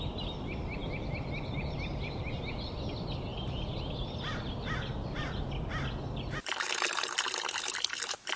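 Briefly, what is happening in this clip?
Birds calling and chirping at daybreak over a steady low background noise of the lakeside.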